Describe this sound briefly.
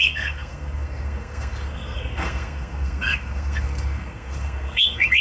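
Red-whiskered bulbul singing short, quick, warbled phrases.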